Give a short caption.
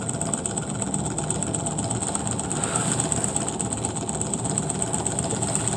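Small model Stirling engine with tandem crankshafts running at speed, its crank linkage and flywheel making a faint, steady, fast mechanical ticking. It is running faster again now that its cool end has been cooled with water.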